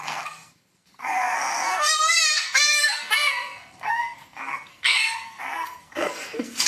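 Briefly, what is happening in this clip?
Puppies whining and yipping: a string of short, high-pitched, wavering cries with brief pauses between them.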